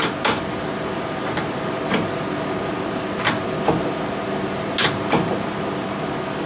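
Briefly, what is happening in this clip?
Hand-pumped bottle-jack shop press pushing a worn die-cast crossfeed gear off its peened-over square shaft.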